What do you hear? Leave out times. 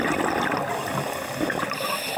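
Underwater sound picked up by a diving camera in its housing.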